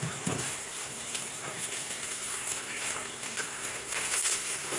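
Dry, charred maize husks rustling and crackling as roasted corn cobs are stripped by hand, with a louder crackle about four seconds in.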